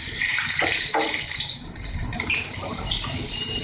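Hot ghee sizzling with a steady loud hiss as papdi (crisp fried dough wafers) fry in a pan, with a couple of short knocks from the tongs about a second in.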